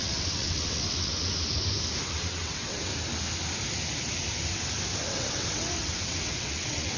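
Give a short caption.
Fountain jets splashing, a steady rush of falling water.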